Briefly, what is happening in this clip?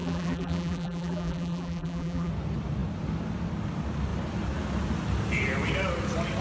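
A pack of racing karts circulating together at pace speed, their small engines blending into one steady drone.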